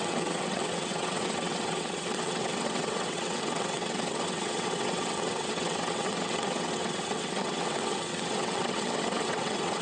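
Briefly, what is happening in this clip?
Sherline milling machine running with an end mill taking a facing cut across the top of a cold-rolled steel block: a steady, dense cutting noise over a constant motor hum.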